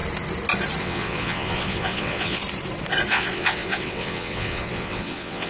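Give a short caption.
Egg omelette sizzling in hot oil in a pan while it is rolled up, with scattered clicks and scrapes of a steel spoon and spatula against the pan.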